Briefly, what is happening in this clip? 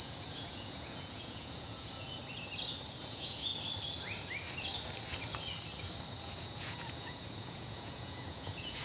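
Insects calling: a steady, high-pitched drone that holds one pitch throughout, with scattered shorter chirps and a few brief knocks over it.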